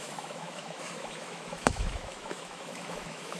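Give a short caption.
Steady rush of a woodland stream cascading down the hillside toward a drop-off.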